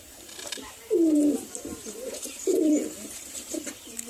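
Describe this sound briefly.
Domestic pigeons cooing.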